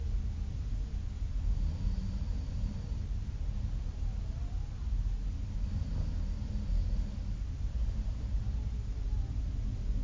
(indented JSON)
{
  "title": "Calea Victoriei, București 010082 romania - yan sleeping",
  "date": "2022-07-02 02:22:00",
  "description": "hotel.\n5 minutes after sleep.\n2 x dpa 6060 mics.",
  "latitude": "44.44",
  "longitude": "26.10",
  "altitude": "89",
  "timezone": "Europe/Bucharest"
}